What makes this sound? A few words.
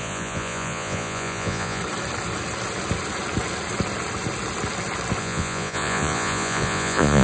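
simmering risotto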